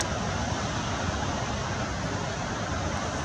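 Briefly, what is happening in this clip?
Steady roar of road traffic noise with no distinct events.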